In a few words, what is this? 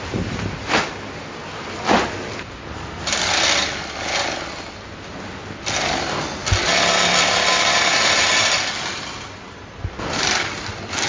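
bag closing machine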